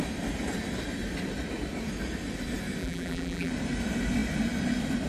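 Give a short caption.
Freight train rolling past at close range: a steady rumble of steel wheels on rail with clickety-clack from the cars, as a string of empty auto rack cars goes by.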